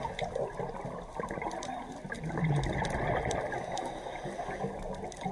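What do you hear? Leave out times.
Scuba regulator breathing heard underwater.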